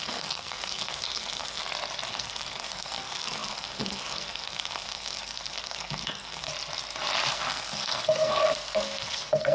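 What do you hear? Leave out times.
A knife cuts red onions on a wooden board, first in a few uneven knocks.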